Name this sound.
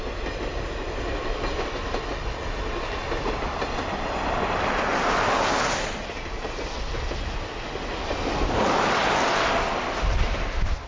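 train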